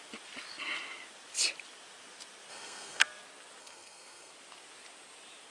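A German Shepherd sniffing and stepping about on loose shore stones: faint clicks of stones underfoot, a short sniff about one and a half seconds in, and one sharp click a little past three seconds.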